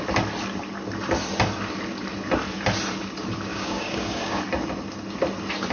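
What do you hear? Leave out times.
Wooden spoon stirring a thick tomato stew of turkey and mackerel in a pot: wet squelching and scraping.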